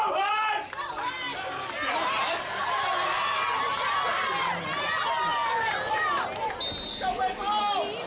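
Spectators at a high-school football game shouting and cheering, many voices overlapping, with a brief high steady tone near the end.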